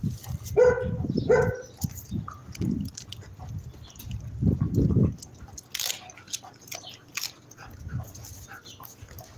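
Rottweiler guarding her food: two short barks about half a second in, low growling a little later, then a few sharp snaps of the jaws.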